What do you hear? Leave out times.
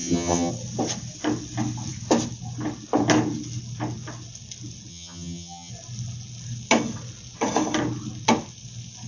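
A spatula scrapes and taps in a nonstick frying pan while a thick onion-tomato masala sizzles softly.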